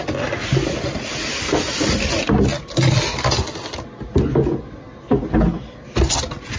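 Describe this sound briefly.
A model airliner's box being opened by hand: the cardboard and polystyrene packaging rubbing and sliding.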